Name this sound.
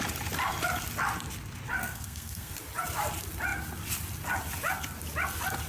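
dog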